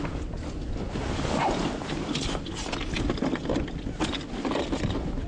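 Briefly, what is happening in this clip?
Irregular knocks, taps and rustles as a pike is handled and laid on a measuring board in a plastic sit-on-top kayak, over a low rumble of wind and water.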